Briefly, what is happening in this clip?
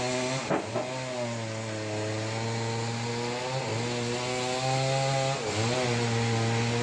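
An engine runs with a rapid low throb.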